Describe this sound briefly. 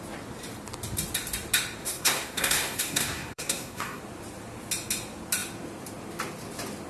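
Metal clicks and clinks from hardware being worked in a steel network rack: a screwdriver and screws on the rack rails, and the metal switch chassis knocking against the rack.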